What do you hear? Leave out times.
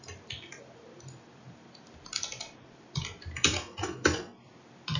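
Computer keyboard being typed on, with irregular keystrokes and clicks in scattered bursts and short pauses between them.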